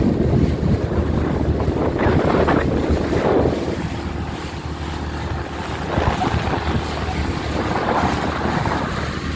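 Wind rushing over the microphone and water rushing past the hull of a motorboat running fast across choppy water, a loud steady noise with a few louder surges of splashing.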